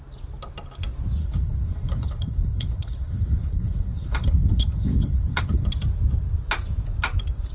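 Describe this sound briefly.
Combination wrench working the high-pressure line fitting on a car's power steering pump: scattered sharp metal clicks and taps, over a steady low hum.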